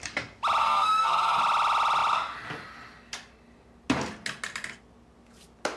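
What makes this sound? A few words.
electric motor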